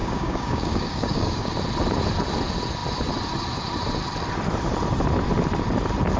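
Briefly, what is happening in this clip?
Steady wind rush and road rumble on a racing bicycle's camera microphone while riding at time-trial speed.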